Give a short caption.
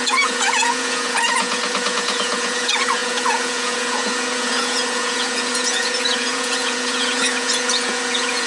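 A steady hum of several pitches, like a running machine or appliance.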